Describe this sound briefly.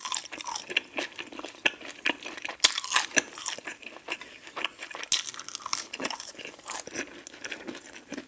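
Close-miked eating: biting and chewing crunchy fried chicken and buttered toast, with many small irregular crunches and wet mouth clicks.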